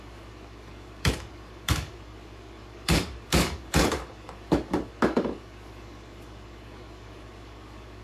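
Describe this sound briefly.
About twenty hammer blows on an old hair dryer being broken apart.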